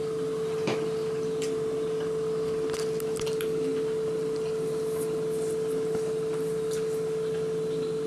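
A steady hum at one pitch, with a few faint clicks about half a second in and again around two and a half to three and a half seconds in.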